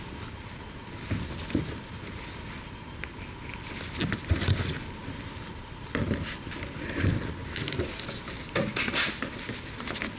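Plastic quick-connect fuel line fittings being squeezed and pulled off the metal tubes on top of a fuel tank sending unit: scattered clicks, scrapes and rustles of handling, the sharpest about halfway through.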